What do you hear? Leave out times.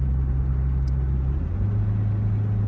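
Steady low drone of a van's engine and road noise heard from inside the cabin at highway speed.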